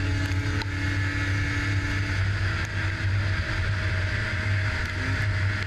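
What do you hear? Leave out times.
Liquid-cooled 440 class racing snowmobile's two-stroke engine running hard, loud and steady over a rushing hiss.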